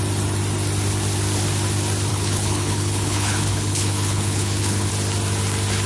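Steady low hum with several evenly spaced tones, unchanging in level.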